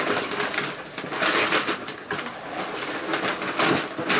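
Shiny foil gift wrap crackling and tearing as a large present is ripped open by hand, in irregular bursts, loudest about one and a half seconds in and again near the end.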